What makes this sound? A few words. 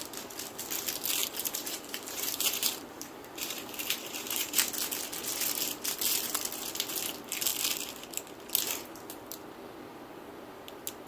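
crinkle toy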